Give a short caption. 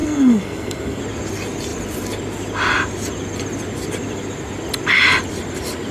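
A person eating with her hands.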